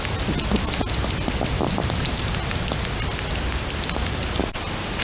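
Scattered small ticks and rustles of a hedgehog moving in dry leaf litter, over the steady hiss of a night wildlife camera's microphone. The sound drops out for an instant about four and a half seconds in.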